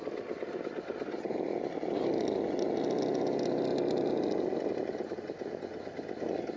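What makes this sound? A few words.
RC car motor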